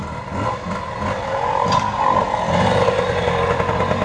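Vintage trials motorcycle engine running as the bike is ridden slowly through a rocky section, getting louder as it comes close and loudest about three seconds in.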